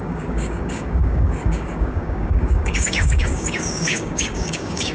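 Felt marker writing on paper: low knocks of the pen and hand on the table, then about three seconds in a quick run of short, high scratchy strokes with a few squeaks as the letters are written.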